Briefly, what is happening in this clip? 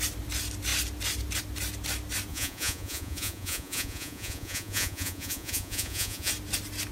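Small paintbrush working thin paint into carved foam.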